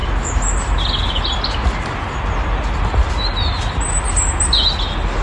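Small birds chirping in a few short, high calls over a steady low rumble of outdoor background noise.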